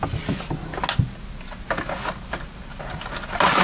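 Clicks and crackles of a plastic blister-packed toy car card being handled, with a sharp click about a second in and a louder crinkling cluster near the end.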